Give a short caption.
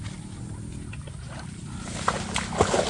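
Hands splashing and sloshing in shallow muddy stream water while groping for fish.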